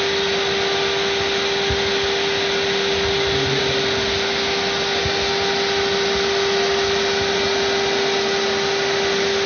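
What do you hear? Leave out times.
Canister vacuum cleaner running steadily with a constant hum, its hose and floor tool being worked over a carpet.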